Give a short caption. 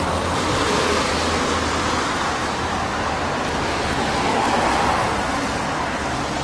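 Road traffic noise.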